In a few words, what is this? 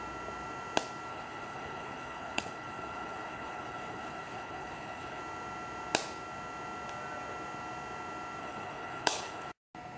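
wood stove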